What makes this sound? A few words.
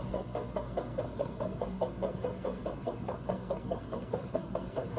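heart monitor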